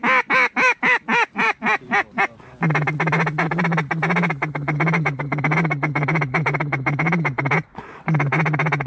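Duck call blown by a hunter: a run of about fourteen loud quacks, about five a second, then a long rapid feeding chatter that breaks off briefly and starts again near the end.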